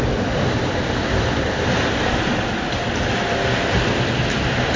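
Steady rush of wind and water around a sailing catamaran under way at about 9 knots, with a low wind rumble on the microphone.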